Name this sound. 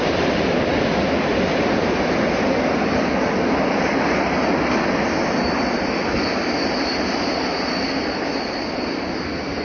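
freight train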